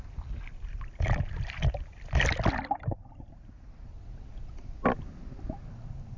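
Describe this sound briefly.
Seawater sloshing and gurgling around an action camera moving at and just below the surface, with irregular splashes and bubbles and a steady low rumble of water against the housing.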